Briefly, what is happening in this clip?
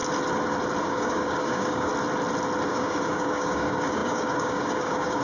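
A steady mechanical hum with several constant tones, like a motor or machine running without change. No thunder or other sudden sound is heard.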